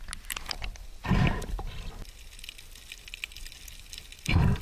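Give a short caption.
Underwater bubbling and rushing water heard on a diving camera's microphone, in two long spells with quieter stretches between, with a few sharp knocks.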